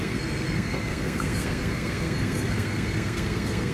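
Steady cabin noise inside a Boeing 787-10 airliner during pushback: an even low rumble with a faint, high, steady whine over it and a few light clicks.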